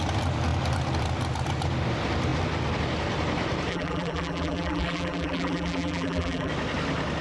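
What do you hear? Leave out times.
Modified 4x4 pulling truck's engine idling steadily after its pull.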